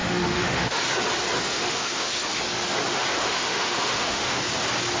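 Pressure washer spraying water onto a motocross bike, a steady hiss of spray that starts with a cut about a second in.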